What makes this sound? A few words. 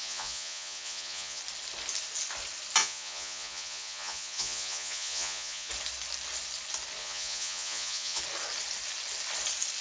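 frying food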